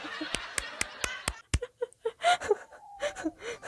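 A woman laughing hard, in short breathy snickers and squeaky bursts. In the first two seconds there is a quick run of about six sharp knocks.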